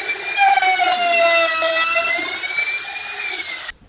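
Handheld trim router running at speed as its bit cuts a groove in MDF board, a high whine whose pitch dips and rises as the bit takes more or less load. It stops suddenly near the end.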